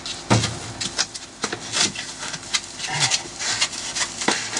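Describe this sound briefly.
Foam blocks being rubbed, squeezed and pushed by hand into the gaps between plastic-cased batteries, with irregular scraping and rubbing and scattered knocks and clicks against the cases and metal hold-down bars. A faint steady hum runs underneath.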